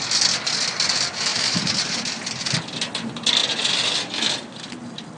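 Scraping and rattling of dog-leash handles dragging along a textured rubber walkway, an uneven hiss that comes and goes as the dogs walk, fading near the end.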